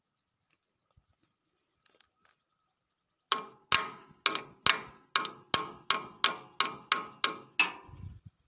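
Spanner tapping a metal fitting on a mini power tiller's gearbox housing: about a dozen sharp metallic strikes, a little over two a second, each ringing briefly. The strikes drive the fitting, sealed with Teflon tape against a gear-oil leak, a little further in.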